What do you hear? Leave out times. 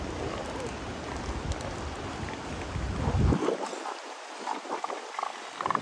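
Young male elephant seals sparring and calling with open mouths over a low rumble.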